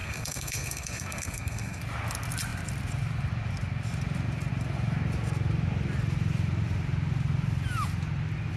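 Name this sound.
traffic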